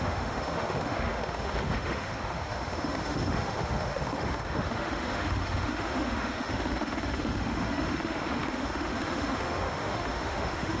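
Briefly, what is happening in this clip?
Sikorsky S-64 Skycrane heavy-lift helicopter hovering low with a long-line sling, its twin turbines and big main rotor running steadily. A thin high turbine whine holds throughout.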